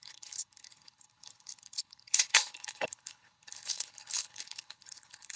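Clear plastic bag around a HeroClix miniature crinkling as fingers work it open, with scattered sharp crackles, the loudest about two and a half seconds in.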